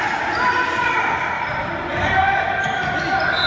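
A basketball dribbled on a hardwood gym floor during play, with players' voices calling out and echoing in the large hall.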